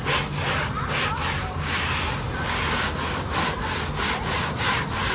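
White microfiber towel rubbing over a Toyota Tacoma's textured plastic interior door panel as a vinyl and plastic dressing is worked in. It is a scratchy rubbing in quick back-and-forth strokes, with brief breaks about two or three times a second where the stroke turns.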